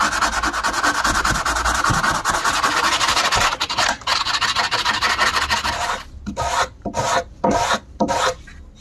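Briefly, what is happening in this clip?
Black Kydex sheath sanded against the green abrasive belt of a belt grinder.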